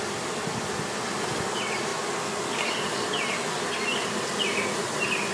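Steady low hum of a honeybee colony buzzing in an open hive. A few faint, short, high chirps come over it in the second half.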